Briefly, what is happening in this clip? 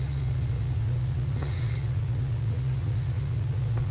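Small metal tool clicks and taps on a harmonica over a steady low hum.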